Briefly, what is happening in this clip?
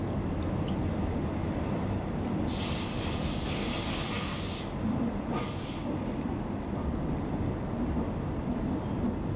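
Queensland Rail electric suburban train running, heard from inside the carriage: a steady low rumble of wheels on the track.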